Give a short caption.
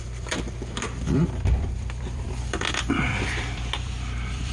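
Handling noise.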